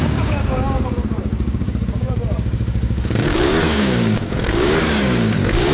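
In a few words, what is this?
motorcycle engine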